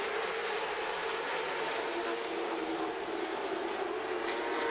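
NASCAR Late Model stock car's V8 engine running at racing speed, heard from inside the car: a steady drone whose pitch rises slightly near the end.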